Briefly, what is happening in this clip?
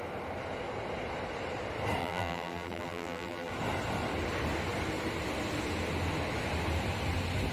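Chiyoda Line subway train approaching through the tunnel and running into an underground station platform.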